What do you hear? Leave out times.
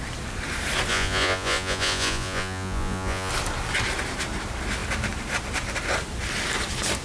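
A paper shop towel dabbed and rubbed against the bottom edges of a GoBoard box and the tabletop, blotting the seams for moisture. Faint, irregular rustles and taps.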